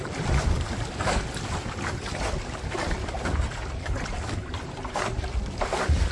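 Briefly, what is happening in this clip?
Wind buffeting the microphone in a steady low rumble, with small choppy waves lapping and slapping against a small rowboat's hull in scattered short splashes.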